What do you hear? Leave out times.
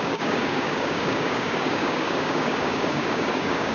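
Waterfall pouring down a rock face into a pool: a steady rush of falling water.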